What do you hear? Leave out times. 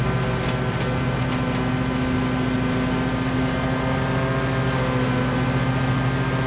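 Commercial mower engine running steadily at full throttle while cutting grass.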